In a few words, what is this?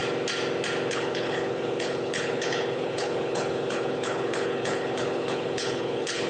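hammer and anvil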